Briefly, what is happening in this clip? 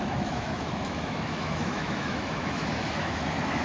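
Steady road traffic: many cars passing on a busy avenue, a continuous even noise of engines and tyres.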